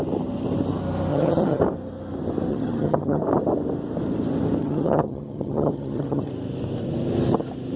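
Old pickup truck engine idling steadily, heard from a distance, with wind buffeting the microphone in gusts.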